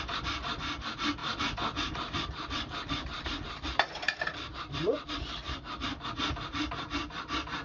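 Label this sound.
file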